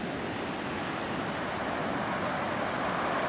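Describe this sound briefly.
Water washing over beach sand in a steady rush.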